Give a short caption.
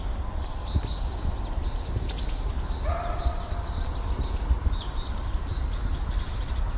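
Small songbirds chirping and trilling continuously in woodland, faint and quick high notes.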